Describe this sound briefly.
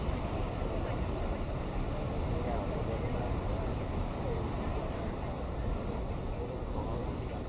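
Steady low outdoor rumble with faint, distant voices coming and going, and a few sharp knocks scattered through it.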